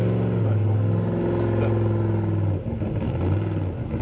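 An 850-bhp Geiser Bros Baja trophy truck's engine running at low revs as the truck rolls slowly. The note is steady, lifts a little in the middle and breaks up briefly about three seconds in.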